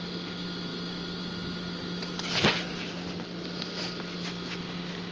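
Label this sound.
leaf blower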